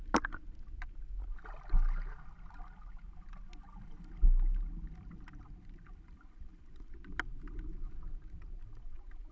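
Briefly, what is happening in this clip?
Underwater sound through a GoPro's waterproof housing.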